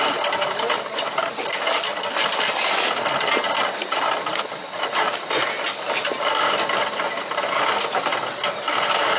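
Irregular clattering and scraping of construction work, a busy run of clicks and knocks.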